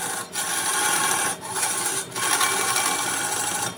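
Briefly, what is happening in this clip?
A hand tool scraping wood in quick repeated strokes.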